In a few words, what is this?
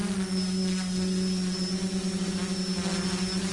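drone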